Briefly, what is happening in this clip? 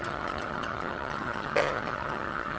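H0-scale model freight train of Rocktainer wagons rolling past, a steady hum with fast, irregular ticking of the wheels over the track.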